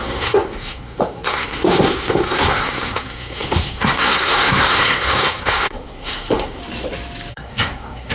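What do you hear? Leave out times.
Kitchen handling sounds: a run of knocks and clatters of dishes, utensils and a plastic cutting board.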